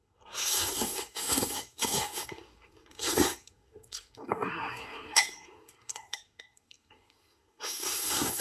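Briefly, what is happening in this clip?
A person slurping instant ramen noodles from Korean army stew in several long, noisy pulls, chewing between them.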